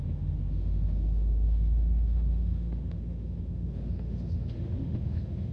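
Car running along a road, heard from inside the cabin: a steady low rumble of engine and road noise that swells about a second in and eases back about three seconds in.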